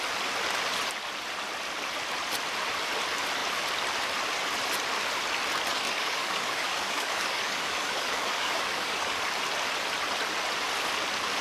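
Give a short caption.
Steady rushing of running water, like a nearby stream, with a few sudden shifts in level.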